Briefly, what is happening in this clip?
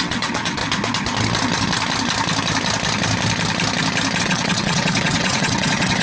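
Homemade compressed-air engine running on its old cam-and-pushrod valve train: a rapid, even chatter of exhaust puffs.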